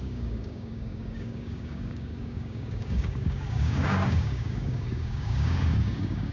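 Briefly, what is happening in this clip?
A minivan's engine rising and falling in repeated revs as it is driven and worked into place on snowy ground.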